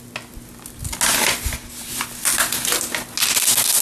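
Diamond painting canvas and its plastic cover film crinkling and rustling as they are handled and folded back, in several spells, loudest near the end.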